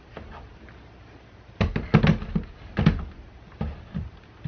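Cordless DeWalt drill and impact driver knocking against a plywood tool holder as they are set in and shifted: a quick cluster of clunks about two seconds in, another about three seconds in, then a few lighter taps.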